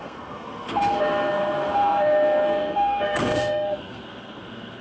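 Train door-closing chime of a JR East E231 series commuter car: a two-note high-low chime sounding three times over about three seconds, with a short loud burst of noise near its end as the doors shut, over the steady hum of the stopped carriage.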